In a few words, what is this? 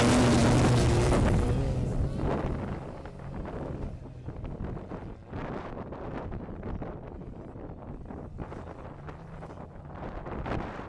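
race car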